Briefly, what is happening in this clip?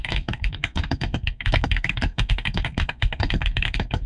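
Fast continuous typing on a Redragon K686 Pro SE gasket-mounted mechanical keyboard with lubed Outemu HiFi linear switches and dye-sub PBT OEM keycaps: a dense stream of keystrokes.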